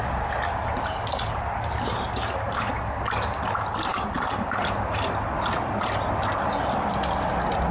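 Bully Kutta dog lapping water from a plastic bowl: a run of quick, irregular wet clicks and splashes, busiest about halfway through.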